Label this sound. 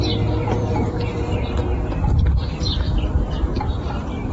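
ambience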